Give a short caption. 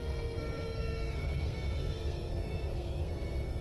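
The electric ducted fan of a 64 mm Mig-15 model jet, heard as a thin whine at a distance.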